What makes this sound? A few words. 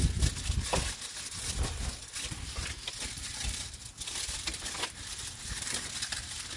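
rustling packages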